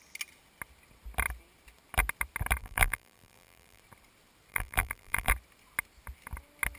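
Handling noise close to the microphone: irregular rustles and knocks of clothing, gear and paper rubbing against the body-worn camera, in two bursts with a quieter gap of about a second and a half between them.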